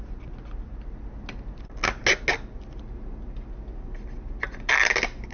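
Plastic Zuru 5 Surprise capsule being handled and opened: three sharp plastic clicks about two seconds in, then a brief loud tearing rustle about four and a half seconds in as a printed sticker seal is peeled off a compartment, with lighter clicks after.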